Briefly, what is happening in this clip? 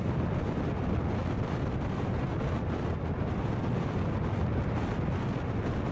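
Wind buffeting the camera's microphone on a scooter riding at about 55 km/h, a steady rush of wind and road noise.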